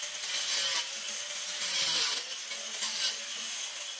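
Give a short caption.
Handheld angle grinder with a cutting disc slicing through a PVC drain pipe.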